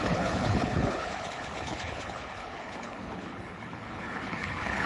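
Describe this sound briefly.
Diesel coach buses passing on a highway, one take after another: engine and tyre noise swelling and fading.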